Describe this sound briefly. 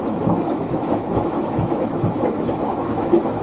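LG AiDD Steam front-loading washing machine taking in water during its final rinse.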